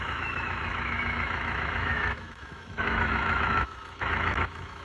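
Big-turbo 1,900 cc diesel engine on a stand idling, its turbocharger's whistle slowly falling in pitch as it spools down. The sound cuts out briefly three times in the second half.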